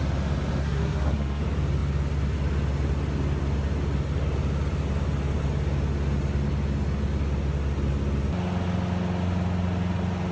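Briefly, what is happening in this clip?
Light aircraft's piston engine and propeller running with a steady drone, heard from inside the cabin in cruise.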